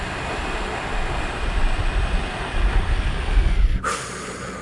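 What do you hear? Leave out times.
A man blowing out a long, steady stream of air through his lips as a controlled breath-control exercise for wind playing, exhaling over a count of six.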